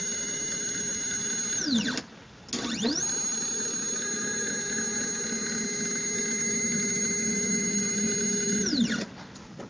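Stepper motors of a Sainsmart 3018 PROVer desktop CNC router driving an axis during a jog, a steady high whine. It drops in pitch and stops about one and a half seconds in. After half a second's pause it rises back up to pitch and runs steady as the carriage travels to the right. It winds down to a stop about a second before the end.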